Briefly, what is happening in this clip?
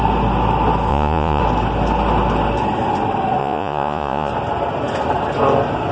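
Fendt 930 Vario tractor's six-cylinder diesel engine running at about 1,000 rpm, heard from inside the cab as the tractor drives slowly.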